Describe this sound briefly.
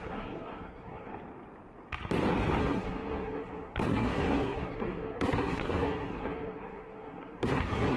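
Benwell Midnight Storm 19-shot firework cake firing.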